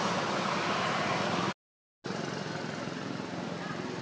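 Steady hiss of outdoor background noise, cut off for about half a second of dead silence a little under two seconds in by an edit, then resuming slightly quieter.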